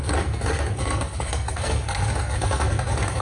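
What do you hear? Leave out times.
Blueprint 383 stroker small-block Chevy V8 on an engine run stand, fired through open headers.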